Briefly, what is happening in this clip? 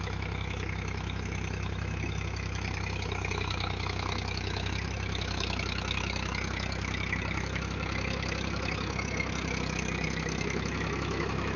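Powertrac tractor's diesel engine running steadily while it pulls a rotary tiller through wet, muddy ground.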